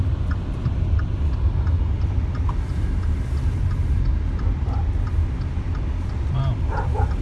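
Car driving slowly, heard from inside the cabin: a steady low rumble of engine and road noise. Near the end come a few short, high-pitched sounds.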